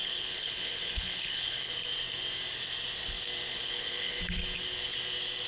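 Sound picked up by an underwater camera in its waterproof housing on the seabed: a steady hiss with faint high whines, broken by a few soft knocks. The loudest knock, with a sharp click, comes about three quarters of the way in.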